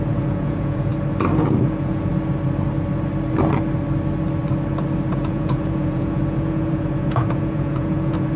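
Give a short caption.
Screwdriver working at the tight brass nut on a vacuum motor's aluminium impeller: a handful of scattered sharp clicks and knocks, about five in all, over a steady low hum.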